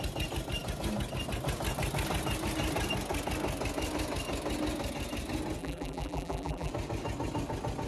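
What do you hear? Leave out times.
Diesel tractor engine running steadily at idle with a rapid, even chugging beat.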